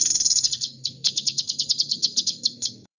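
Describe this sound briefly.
Songbird singing loud, high-pitched phrases of very rapid repeated notes, dense fast-fire trills and chatters, broken by short pauses.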